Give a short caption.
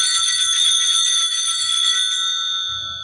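Altar bell (sanctus bell) ringing at the elevation of the consecrated host.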